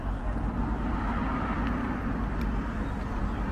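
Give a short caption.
Steady rumbling background noise, with no single event standing out.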